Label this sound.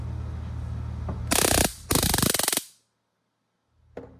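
stun gun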